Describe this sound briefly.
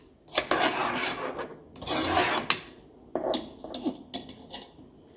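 A metal spoon scraping and clinking against a granite-coated cooking pot.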